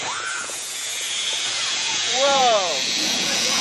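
Big Thunder Mountain Railroad mine-train roller coaster in motion: a steady rushing hiss that grows a little louder, with riders letting out two short whoops, one near the start and one just past the middle.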